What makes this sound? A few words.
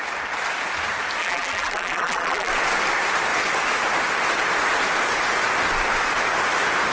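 audience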